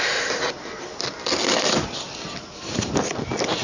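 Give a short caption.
Large cardboard box being cut open with a box cutter and handled.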